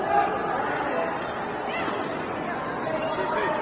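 Indistinct chatter of many overlapping voices in a large, crowded hall, with no single voice standing out.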